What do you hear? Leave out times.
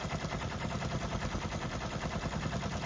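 Brother embroidery machine stitching at speed, its needle bar running a rapid, steady clatter of needle strokes as it sews the satin fill of a rose design.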